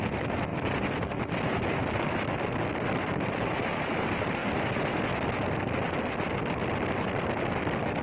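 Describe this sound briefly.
A 60 hp speedboat engine speeding up.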